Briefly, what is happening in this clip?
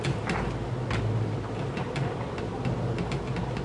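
Wire whisk beating chocolate pancake batter in a bowl: rapid, irregular clicks and taps of the whisk wires against the bowl's sides.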